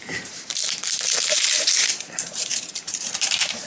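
Plastic toy can being handled and opened as a stuffed plush is pulled out of it: a rapid run of clicking and crinkling for about two seconds, then fainter rustling.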